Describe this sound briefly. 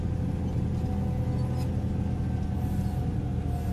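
Caterpillar 140K motor grader's diesel engine running steadily in fourth gear while grading crushed rock, heard from inside the cab.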